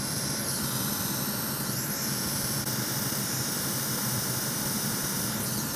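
Hot-air rework station blowing a steady hiss of hot air onto a small chip on a circuit board, heating the flux and solder until the chip makes contact with its pads. The hiss comes on just after the start, over a low steady hum.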